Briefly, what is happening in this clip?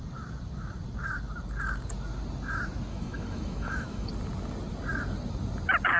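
Baby white-faced capuchin monkey chirping.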